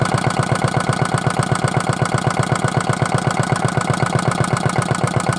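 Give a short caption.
Small single-cylinder, hopper-cooled stationary diesel engine running at a steady idle, an even train of firing strokes.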